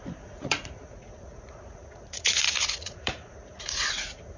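Plastic seal on a jar of whipped soap scrub being torn and peeled off by hand: several short tearing, crinkling rasps and one sharp click about three seconds in.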